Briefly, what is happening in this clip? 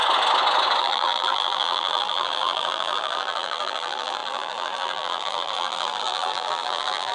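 Recorded Class 25 Sulzer diesel engine sound played by a model Class 24 locomotive's LokSound 5 DCC sound decoder through a small sugarcube speaker, running steadily with no deep bass as the model passes.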